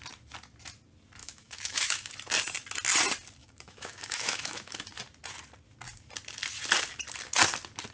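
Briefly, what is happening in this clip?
Foil wrappers of Panini Prizm baseball card packs being torn open and crinkled by hand, in repeated short bursts of tearing and crinkling.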